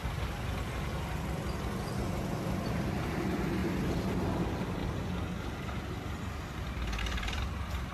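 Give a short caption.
Massey Ferguson 185 tractor's four-cylinder diesel engine running steadily as it pulls a trailer loaded with rice sacks through a tight turn.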